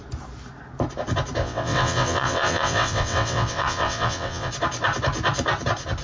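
Scratch-off circle on a paper savings-challenge sheet being scratched off, starting about a second in as a fast run of short scraping strokes.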